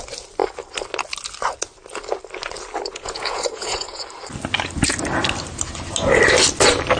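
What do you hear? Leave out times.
Lasagna being bitten and chewed in mukbang eating clips: wet mouth sounds and crunchy bites.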